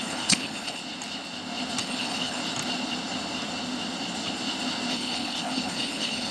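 Hand hoe chopping into stony soil, with one sharp clink about half a second in and a few fainter knocks, over a steady background noise.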